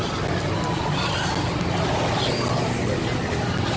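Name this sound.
handling noise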